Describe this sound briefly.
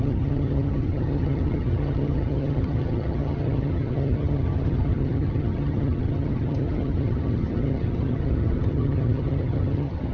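Steady low rumble of a car travelling at motorway speed on a wet road, heard from inside the cabin: tyre and engine noise with a hiss of spray.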